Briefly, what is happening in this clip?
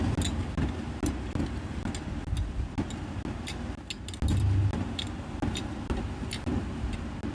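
Small plastic clicks and taps as tiny doll shoes and accessories are set down with tweezers on clear acrylic display shelves: an irregular string of sharp ticks.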